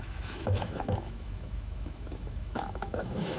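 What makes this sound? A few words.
kitchen sink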